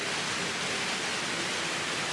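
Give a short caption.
Steady loud rush of falling water, with faint voices behind it.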